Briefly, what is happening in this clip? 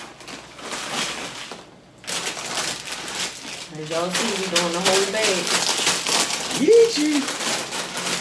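Foil snack-chip bags crinkling and rustling as they are torn open and shaken, with chips pouring out and clattering, in irregular spurts with short pauses.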